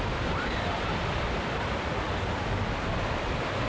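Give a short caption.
Small waves breaking and washing in shallow surf: a steady rush of water, with wind rumbling on the microphone and faint distant voices of bathers.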